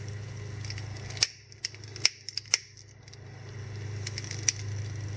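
A hand-held lighter clicked repeatedly to relight an alcohol stove burner: a quick run of sharp clicks about one and a half seconds in, and a few fainter clicks near the end.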